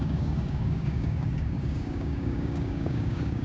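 Steady low rumble of street background noise, with road traffic.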